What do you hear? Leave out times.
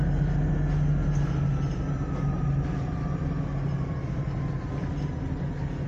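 Inside a city transit bus: the engine and drivetrain running with a steady low hum.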